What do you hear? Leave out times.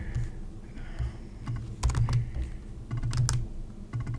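Typing on a computer keyboard: irregular runs of key clicks as code is entered.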